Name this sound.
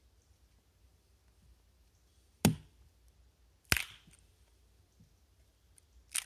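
axe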